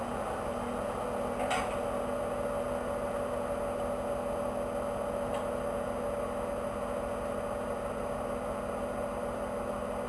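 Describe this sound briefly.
DB class 294 diesel-hydraulic shunting locomotive idling with a steady hum.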